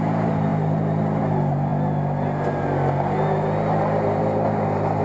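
CFMoto CF800-Z8 side-by-side UTV engine running steadily under load as it crawls through deep mud, its pitch wavering slightly.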